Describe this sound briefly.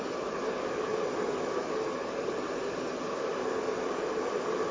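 Heat gun blowing hot air steadily, drying a water-based colour over texture paste on a wooden board.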